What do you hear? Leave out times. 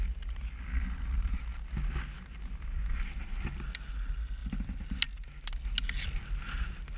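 Ice skate blades scraping and gliding over rough lake ice while a hockey stick handles a puck, with three sharp clicks of the stick striking the puck. A low rumble of wind on the microphone runs underneath.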